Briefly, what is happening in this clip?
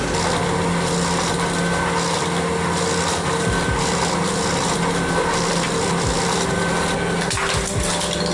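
Treadmill motor and belt running under a motorised LEGO Technic Porsche 911 RSR model, its motors and plastic gears whirring steadily.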